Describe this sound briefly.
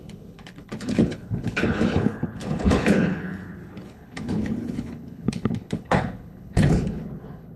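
Wooden interior and closet doors being opened and shut by hand: irregular knocks and thuds, with sliding and rubbing sounds in between.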